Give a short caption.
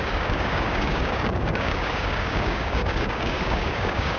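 Loud, steady rush of wind buffeting a motorcycle-mounted action camera's microphone while a Yamaha R15 rides at highway speed.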